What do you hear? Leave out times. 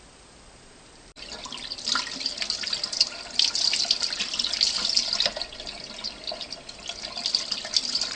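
Kitchen faucet running, the water splashing over a smelt being rinsed by hand under the stream and into the sink.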